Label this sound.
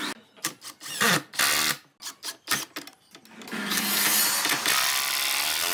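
impact driver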